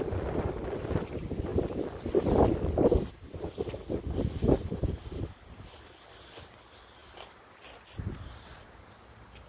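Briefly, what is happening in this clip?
Wind rumbling on the phone's microphone.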